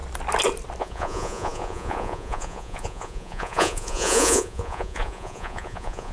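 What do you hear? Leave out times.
Close-miked eating of spicy cold naengmyeon noodles.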